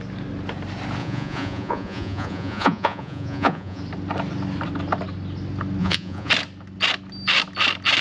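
Hand-tool work: scattered clicks and knocks over a low steady hum. From about five and a half seconds in comes a fast run of ratcheting strokes, roughly three a second.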